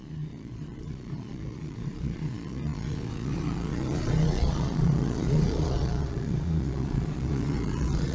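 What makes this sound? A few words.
vehicle engine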